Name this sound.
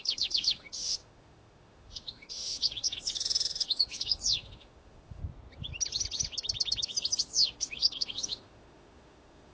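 goldfinch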